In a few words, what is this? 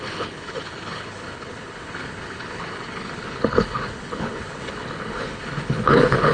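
motorcycle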